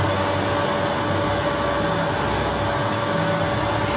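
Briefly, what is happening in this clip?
Vacuum cleaner running steadily with a constant motor whine while its hose nozzle is worked over fabric sofa upholstery.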